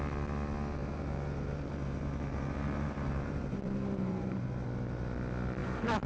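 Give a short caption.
Motorcycle engine running on the move.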